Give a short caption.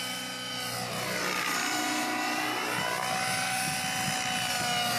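A 700-size nitro radio-controlled helicopter flying aerobatics: its engine and rotor whine sweeps up and down in pitch again and again as it swoops and passes.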